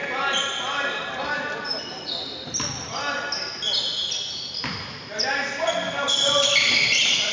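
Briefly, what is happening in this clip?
A basketball being dribbled and bounced on a hardwood gym floor during live play, with indistinct players' voices calling out.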